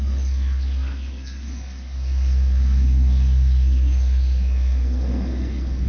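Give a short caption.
Outdoor birds chirping.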